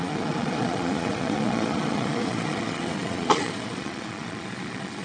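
Steady outdoor background noise, an even rumble and hiss, with one sharp click a little under three and a half seconds in.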